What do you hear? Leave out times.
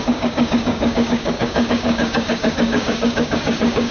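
BR Standard 9F 2-10-0 steam locomotive 92203 Black Prince running with a train, making a fast, steady, rhythmic beat.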